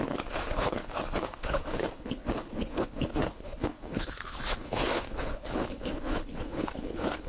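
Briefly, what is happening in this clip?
Close-miked chewing and crunching of soft freezer frost: a dense, irregular run of crisp crackles, with frost being scraped up from the freezer by hand.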